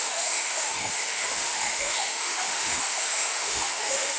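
Heavy rain falling steadily, splashing onto wet paving and puddles.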